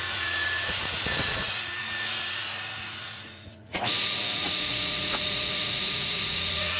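DeWalt circular saw cutting through half-inch pine plywood, a steady hiss that fades out after about three and a half seconds. From about four seconds in, a table saw motor runs with a steady hum.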